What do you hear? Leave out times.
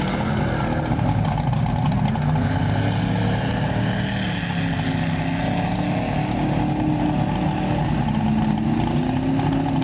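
Mud truck engines revving up and down as the trucks power through a mud pit.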